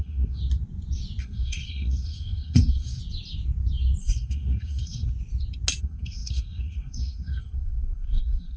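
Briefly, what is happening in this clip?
Small birds chirping busily and continuously, over a steady low rumble.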